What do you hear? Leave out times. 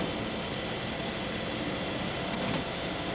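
Hurricane wind and heavy rain.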